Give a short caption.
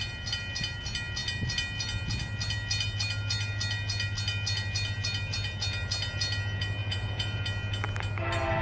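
Railroad crossing bell ringing with rapid, even strokes as the crossing signals activate.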